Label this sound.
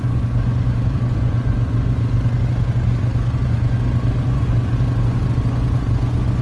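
ATV engine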